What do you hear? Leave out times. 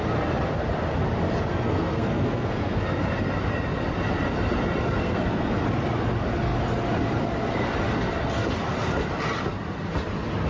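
Amtrak stainless-steel passenger cars rolling past close by: a loud, steady rumble of steel wheels on rail, with occasional clacks over the joints and faint high ringing tones.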